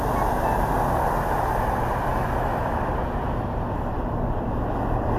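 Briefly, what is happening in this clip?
Steady road noise of a car driving, a rumbling hiss of tyres and engine.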